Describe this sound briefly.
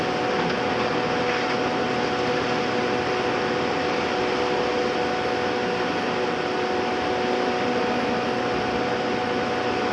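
Caterpillar hydraulic excavator running steadily under work, its engine and hydraulics giving a constant hiss with a steady whine of several held tones.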